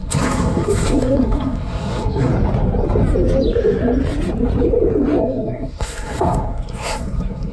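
Dove cooing steadily in the background, low and repeated, with a single sharp click about six seconds in.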